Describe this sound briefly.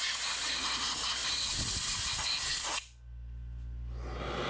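Pneumatic die grinder with a carbide burr running and gouging out a crack in a cast-iron bracket, a steady airy hiss.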